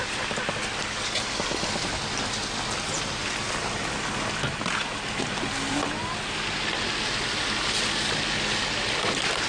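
Steady low hum of a car idling with a constant hiss over it, and a few sharp knocks about halfway through.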